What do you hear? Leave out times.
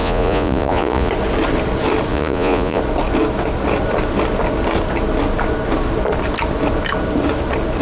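Chewing a mouthful of crumb-coated Korean-style corn dog, heard up close: soft, scattered crunches and mouth sounds throughout, with a few crisper crunches.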